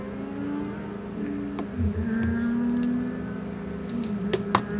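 A few faint clicks from a pen tip pressing the repaired metal button plate of an HME COM6000 intercom belt pack: one about one and a half seconds in, then two close together near the end. A low steady hum runs underneath.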